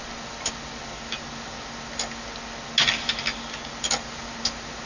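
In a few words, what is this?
mouse and keyboard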